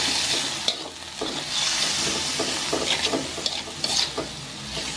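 Ground beef tendon sizzling as it fries in a wok, stirred with a metal spatula that scrapes and taps against the pan again and again. The meat is still partly raw and being cooked through.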